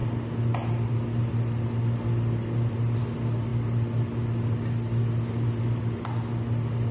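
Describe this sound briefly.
A steady low machine hum, like a fan or appliance motor, runs throughout and is the loudest sound. Over it, a knife taps sharply on a plastic cutting board while string beans are cut.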